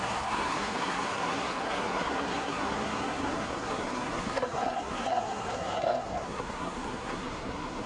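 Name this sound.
diesel locomotive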